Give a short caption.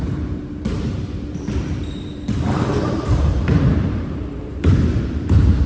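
Basketball bouncing on a hardwood gym floor as it is dribbled, a run of sharp thumps at uneven spacing, over a steady low hum.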